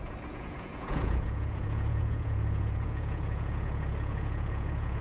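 Heavy semi-truck diesel engine running, a deep steady rumble that gets louder about a second in.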